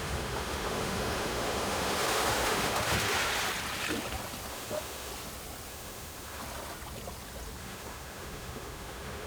Rocky coast, Small pier, sound of the waves
Zoom H6 +Rode NT4